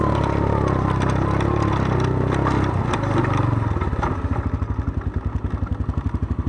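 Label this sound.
ATV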